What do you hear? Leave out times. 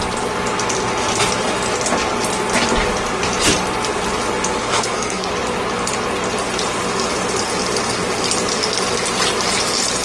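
Egg frying in butter in a Copper Chef square pan on an induction cooktop.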